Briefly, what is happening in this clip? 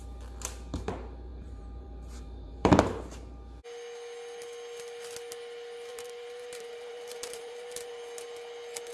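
Scattered clicks and light taps of braided picture-hanging wire being handled and wrapped around screws set in a wooden dowel.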